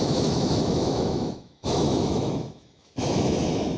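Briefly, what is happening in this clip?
Hot-air balloon's propane burner firing in four blasts of rushing noise, each starting abruptly.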